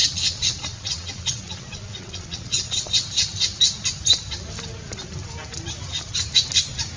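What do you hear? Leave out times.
An animal's high-pitched chirping calls.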